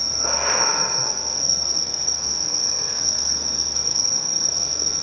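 Insects calling steadily on one unbroken high note, faint, with two soft short sounds, about half a second in and again near the end.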